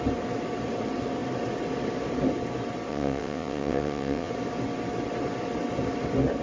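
Flashforge Adventurer 5M Pro 3D printer running mid-print: a steady whir of fans and motors with a constant high whine, and small irregular bumps in loudness as the print head moves.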